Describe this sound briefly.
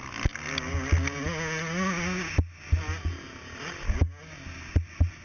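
Dirt bike engine on a motocross track, revving up with rising pitch as it accelerates.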